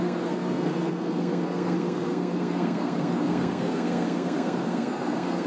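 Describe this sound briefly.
Hydraulic power unit for a sawmill's shotgun carriage feed running: its large electric motor and pump give a loud, steady hum and whir.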